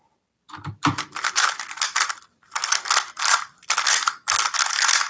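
A plastic 3x3 speed cube being turned very fast during a speedsolve: a single click at the start, then after about a second's pause, rapid bursts of clattering turn clicks broken by short pauses.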